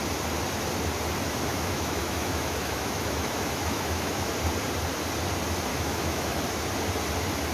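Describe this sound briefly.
Mountain waterfall pouring into a rock pool, with the stream rushing over boulders below it: a steady, unbroken rush of water.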